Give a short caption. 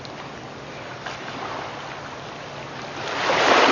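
Calm sea water lapping and sloshing gently.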